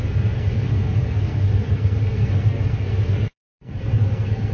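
Car engine running, heard from inside the cabin as a steady low rumble. The sound drops out completely for a moment about three and a half seconds in.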